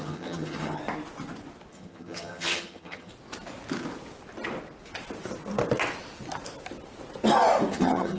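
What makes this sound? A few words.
voices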